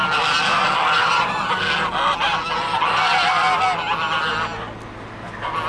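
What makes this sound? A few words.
goose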